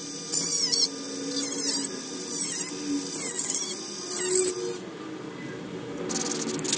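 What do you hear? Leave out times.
A small cordless rotary tool with a cut-off disc whines as it cuts a ribbed plastic tube.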